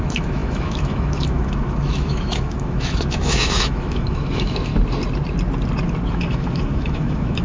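Close-up eating sounds: a fork scraping and clicking in a plastic takeout bowl and the chewing of spaghetti with breaded eggplant parmesan, with a short loud slurp of noodles about three seconds in.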